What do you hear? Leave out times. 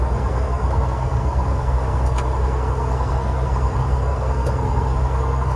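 A loaded semi truck's diesel engine drones steadily, heard from inside the cab, as the truck pulls at low speed in a high gear on a snowy highway.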